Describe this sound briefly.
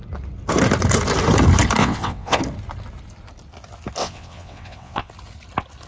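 A water balloon full of orbeez bursting under a car tyre, with a loud splash of water.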